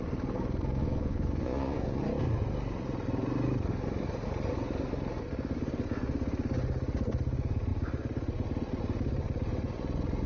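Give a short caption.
Single-cylinder four-stroke dirt bike engine running on a trail ride, its note rising and falling with the throttle, with a few knocks along the way.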